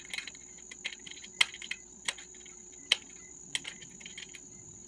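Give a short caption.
Scattered light clicks and clinks of a mirror stand's frame parts being handled and a plastic knob being screwed onto a bolt.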